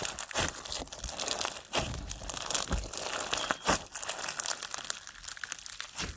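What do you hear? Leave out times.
Clear slime packed with foam beads being squeezed, stretched and pressed by hand: dense crunchy crackling and popping in irregular bursts.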